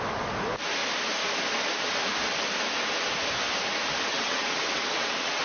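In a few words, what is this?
waterfall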